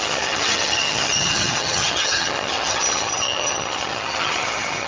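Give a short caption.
Blue sleeper train's coaches at a station platform: a steady noise with several brief high-pitched squeals and a few clicks.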